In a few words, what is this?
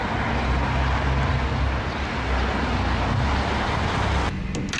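ambience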